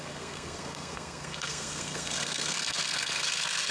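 Foaming Diet Coke jetting from a 0.5 L bottle on a small rocket cart: a click about one and a half seconds in, then a fizzing hiss that grows steadily louder as the spray drives the cart along.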